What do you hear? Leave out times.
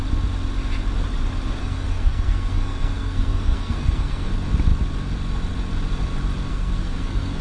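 Small boat's outboard motor running steadily under way, with water rushing along the hull.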